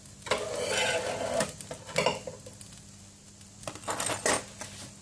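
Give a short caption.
A metal spatula scraping and clinking on the ridged plate of an electric sandwich grill and against a stainless steel plate as grilled sandwiches are lifted off. There are four or five separate scrapes and clinks, with a faint steady hum under them.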